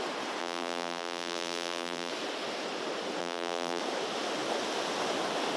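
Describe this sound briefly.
Sea swell waves breaking on the beach.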